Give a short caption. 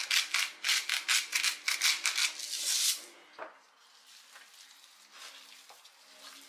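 Dry spice being shaken from a shaker or jar over raw chicken wings.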